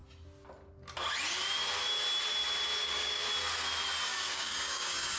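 Circular saw starting about half a second in, spinning up with a rising whine and then cutting steadily through a 2x4, a high steady whine over the noise of the blade in the wood.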